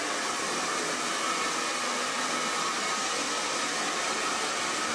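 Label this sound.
hair dryer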